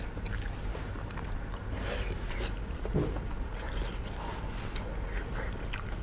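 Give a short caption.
Close-miked mouth sounds of a person biting and chewing soft braised pork belly and rice.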